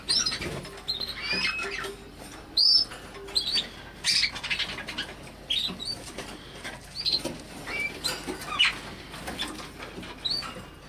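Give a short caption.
Eurasian siskin held in the hand, giving short, high, arched whistled calls again and again, mixed with rustling as it shifts in the grip.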